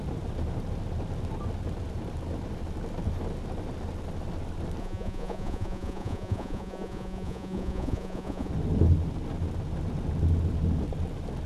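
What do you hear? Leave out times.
Steady rain beating on a car roof.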